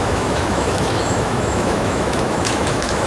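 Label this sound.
bird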